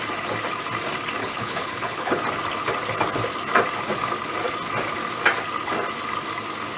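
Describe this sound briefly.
Bosch Serie 4 VarioPerfect washing machine in its rinse cycle: a steady rush of water running in and sloshing in the drum, with a few brief splashes or knocks.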